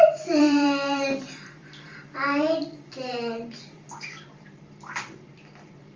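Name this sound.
child singing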